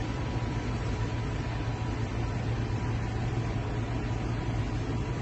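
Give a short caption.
Tractor engine running steadily, heard from inside the cab.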